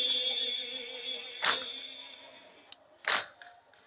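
A crowd of mourners beating their chests in unison (matam): three loud slaps about a second and a half apart, keeping the beat of the lament. A held sung note from the lament fades away over the first couple of seconds.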